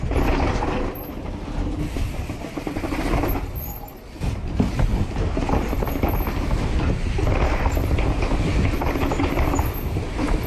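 Mountain bike rattling and clattering down concrete stairs, its tyres knocking over each step in quick repeated impacts while the chain and frame shake, with a heavy low rumble.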